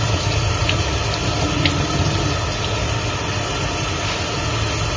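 Kitchen tap running steadily into a sink, with a few faint clicks.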